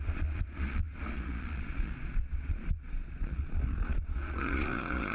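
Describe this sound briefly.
Yamaha motocross bike's engine being ridden hard, revving up and falling back again and again, with steady wind buffeting on a helmet-mounted microphone and frequent brief knocks.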